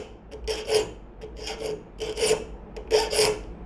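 A triangular saw file rasping across the steel teeth of a woodworking hand saw to sharpen them, in short strokes about two a second, often in close pairs, each with a brief ringing note.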